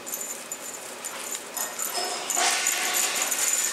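A Legend Leopard kitten gives a short, quiet mew a little past halfway, with soft rustling around it and a faint steady high whine underneath.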